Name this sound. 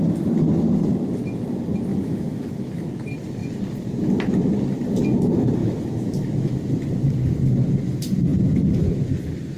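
thunder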